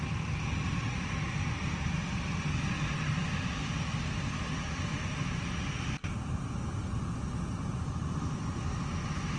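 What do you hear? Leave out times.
Airbus A320's twin jet engines running at low taxi power.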